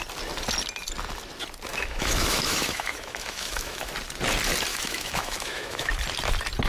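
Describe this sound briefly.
Footsteps crunching and clinking over loose, flat shards of rock and dead sticks, irregular sharp cracks and clinks as brittle stones shift and twigs snap underfoot.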